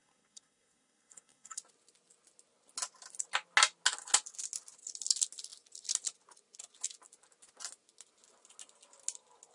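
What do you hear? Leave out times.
Small parts of a 1/64 scale New Holland combine model clicking and rattling as it is handled and fitted back together.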